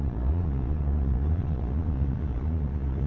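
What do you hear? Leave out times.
Steady low road rumble inside a car cabin at highway speed, from tyres on the road and wind.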